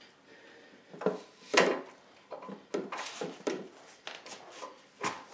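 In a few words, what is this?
ratchet strap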